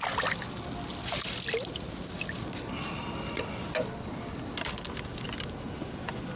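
Pond water splashing and dripping as a landing net is dipped in to release a large herabuna (Japanese crucian carp), then scattered drips and small splashes, the sharpest about three and a half seconds in.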